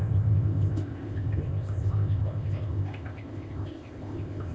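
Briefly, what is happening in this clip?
Kitchen handling noises over a steady low hum.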